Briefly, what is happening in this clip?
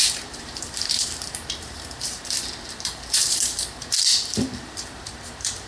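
Kitchen prep noises of garlic being readied and added to a stainless-steel bowl of seasoned chicken wings: a scatter of small clicks and taps with a couple of low knocks.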